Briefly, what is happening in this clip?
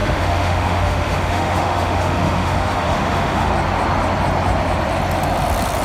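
Steady outdoor rumble and hiss.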